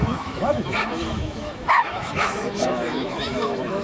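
A dog barks once, short and sharp, about two seconds in.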